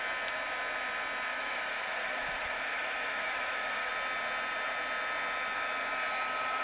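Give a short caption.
Craft heat gun running steadily: a rush of blown air with a steady whine over it, as it heats wax paper to melt a tissue-paper image into a candle.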